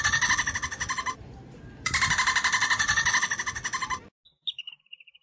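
Bottlenose dolphin calling in air: two long, rapid pulsed squawks of about two seconds each, then a shorter, higher pulsed whistle near the end.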